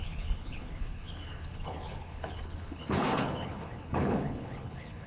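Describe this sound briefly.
Sheep being caught in a small pen.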